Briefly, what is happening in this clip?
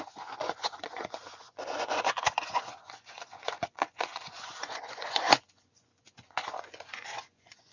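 Retractable utility knife slicing through packing tape and cardboard on a mailer box.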